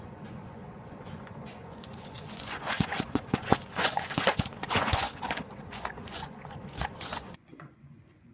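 A dog's snout working at a paper plate right beside the microphone, making a run of loud crinkling, crunching clicks for about five seconds that cuts off suddenly.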